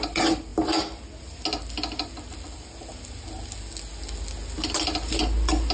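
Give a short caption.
A slotted steel spatula scraping and tossing noodles in a steel wok in quick repeated strokes, over a faint sizzle of frying.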